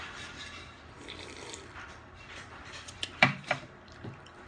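Sipping from a glass of iced drink, with liquid sounds, then a few sharp clinks of ice and glass about three seconds in as the glass is handled and set down.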